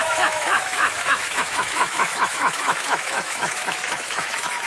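A man laughing heartily in rapid repeated bursts, about four a second, fading toward the end.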